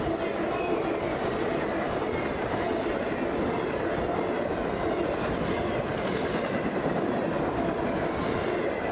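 A freight train of empty intermodal cars (a 'baretable') passing close by at speed: the steady loud rumble of wheels running on the rails, with a faint high ringing throughout.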